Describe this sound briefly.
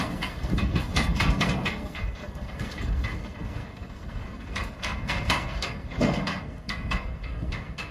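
Tractor diesel engine running as it tows a steel trolley across a rough field, with the trolley body and hitch rattling and clanking irregularly over a low rumble.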